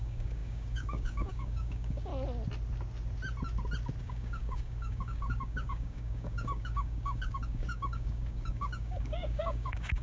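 Six-week-old German Shepherd puppies yipping and whining in quick, short, high squeaks as they play. A few sharp knocks come near the end.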